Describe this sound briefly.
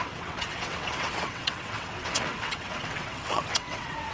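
Small sharp clicks and taps of snail shells against the mortar and against each other as cooked snails are dipped in chili sauce and eaten, over a steady outdoor hiss.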